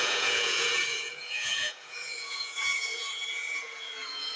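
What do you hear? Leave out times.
Corded Bauer compact circular saw with a 4-inch blade cutting a bevel through a plywood sheet: a steady motor whine over the blade rasping through the wood.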